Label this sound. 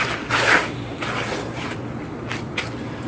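movement noise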